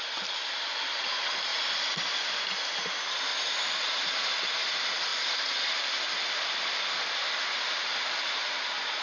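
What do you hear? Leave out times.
Class 150 Sprinter diesel multiple unit pulling away.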